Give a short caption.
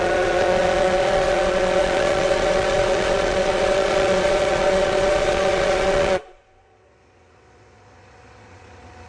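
Steam locomotive's chime whistle blowing one long blast of several tones at once, sounding for departure.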